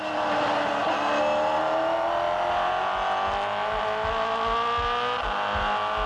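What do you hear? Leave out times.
Race car engine accelerating.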